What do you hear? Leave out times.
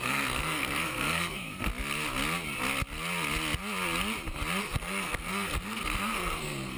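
Yamaha dirt bike engine revving up and down over and over as the rider accelerates, shifts and rolls off the throttle, heard from the rider's helmet camera with wind rushing over it.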